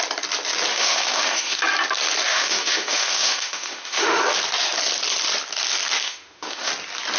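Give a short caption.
Sealed plastic bags of LEGO Technic pieces crinkling, the loose parts inside rattling, as they are handled and pulled out of an opened cardboard set box. It comes in a run of bursts with short pauses.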